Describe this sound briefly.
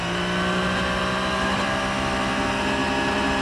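Triumph Street Triple 765 RS's three-cylinder engine running at high revs at speed, with wind rush.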